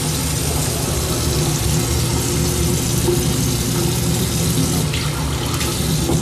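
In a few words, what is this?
water tap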